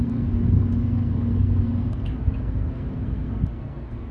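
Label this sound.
hum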